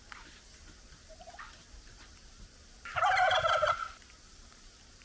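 Domestic white turkey gobbling once: a loud, rapid, warbling burst lasting about a second, a little past halfway through. A faint short call comes about one and a half seconds in.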